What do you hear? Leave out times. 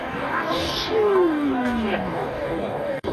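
Background chatter of voices.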